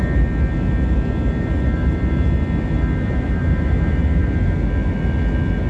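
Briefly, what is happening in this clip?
Airbus A321's twin turbofan engines at takeoff thrust, heard from a window seat in the cabin over the wing through the takeoff roll and lift-off. A steady loud rumble with a high whine from the engine fans.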